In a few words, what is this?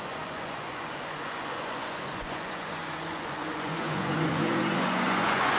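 traffic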